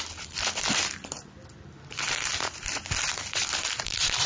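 Clear plastic packaging wrap crinkling and rustling as it is pulled open by hand, in two spells with a short pause between, and a few sharper crackles near the end.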